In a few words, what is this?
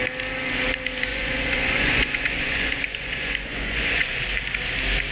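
snowmobile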